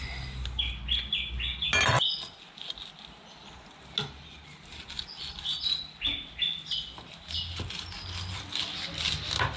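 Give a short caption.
Knife skinning a large raw fish fillet on a plastic cutting board: scraping and slicing as the blade works between skin and flesh, with scattered clicks and taps of the blade on the board.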